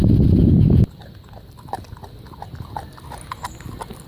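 A loud low rumble of wind on the microphone for about a second, cut off abruptly; then a dog gnawing a raw kid goat carcass, a run of small sharp crunches and clicks of teeth on meat and bone.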